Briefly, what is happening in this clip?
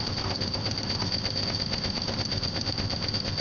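Milling machine running a fly cutter across the aluminium deck of a Kawasaki X2 jet ski cylinder, taking a light cut to true the gasket surface: a steady machining sound with a constant high whine over a low hum and a fine, fast chatter.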